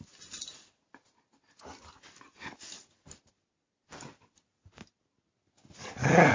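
Dog at play with a kitten: soft scuffles and rustling, then a short low play growl about six seconds in.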